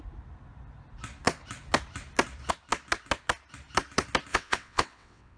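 Airsoft shots: about fifteen sharp snaps in quick, uneven succession, some four or five a second, starting about half a second in and stopping near the end.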